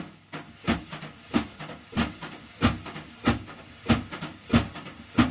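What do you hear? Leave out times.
Snare drum played with wire brushes.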